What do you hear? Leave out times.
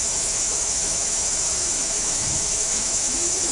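Steady high-pitched hiss, with faint indistinct voices in the background.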